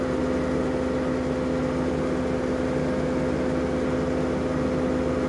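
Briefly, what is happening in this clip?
Grain auger and the engine driving it running steadily with a constant hum as wheat is augered out of a truck trailer.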